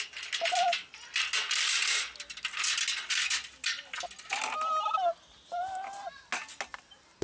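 Shoebill clattering its bill in a rapid, machine-gun-like rattle of clicks, densest in a burst of about two seconds near the start, then breaking into scattered knocks. This is the clatter shoebills give as a greeting.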